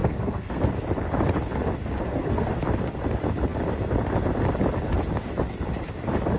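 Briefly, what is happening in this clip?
Wind buffeting the microphone: a loud, rushing noise, heaviest in the low end, that flutters rapidly and never lets up.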